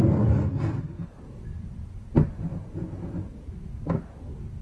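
A glass bottle of scotch being handled on a table: a loud rustling burst in the first second, then two sharp knocks about two and a half and four seconds in as glass is set down.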